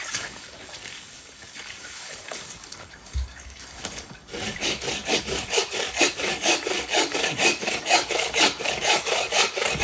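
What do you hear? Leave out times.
Hand saw cutting through dry, hard old maple in quick, even back-and-forth strokes.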